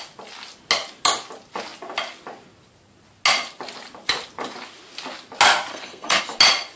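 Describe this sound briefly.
Spoon clinking and scraping against a glass bowl while a chopped seafood salad with salsa rosa is stirred: irregular clicks and scrapes.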